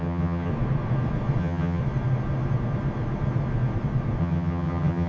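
Airliner jet engine noise in flight: a steady, even rushing with a low hum underneath.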